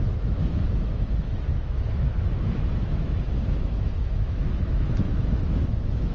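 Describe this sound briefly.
Wind buffeting a GoPro action camera's microphone while cycling: a steady, loud, low rumble that flutters constantly.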